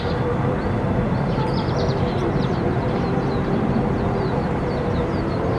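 Steady background rumble with small birds chirping in short, high calls again and again.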